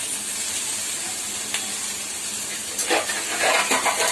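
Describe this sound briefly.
Boiled white chickpeas (chana sundal) being stir-fried in a pan of tempering.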